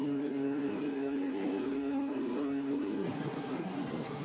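DWC5100 CNC router running, its spindle giving a steady whine over machine noise as it works a plywood sheet. About three seconds in, the tone drops and a lower rumble comes in.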